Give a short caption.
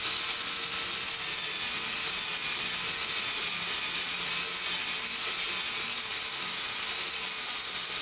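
Power drill spinning a sanding disc against a wooden knife handle: a steady motor whine over the hiss of sanding.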